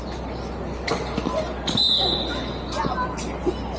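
Basketball bouncing on a hard court, a few scattered thuds, with a short high squeal about halfway through.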